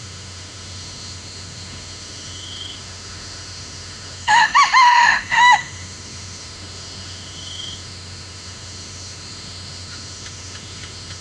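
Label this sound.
rooster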